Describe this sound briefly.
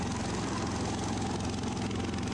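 John Deere 140 garden tractor's engine running steadily while the tractor drives and mows with its deck lowered, an even unbroken engine note with no change in speed.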